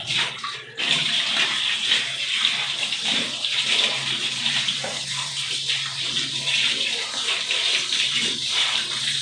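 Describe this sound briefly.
Handheld shower spray running onto a wet dog's coat during a bath.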